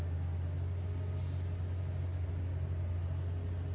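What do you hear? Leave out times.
Komatsu PC3000 mining excavator running under load, heard from inside the operator's cab: a loud, steady low drone from its power unit and hydraulics.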